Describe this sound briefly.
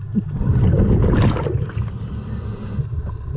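Scuba diver breathing through a regulator underwater.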